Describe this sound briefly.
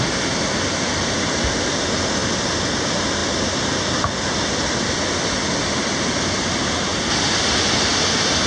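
River water cascading over small falls and rushing through a narrow rock gorge, a steady loud roar.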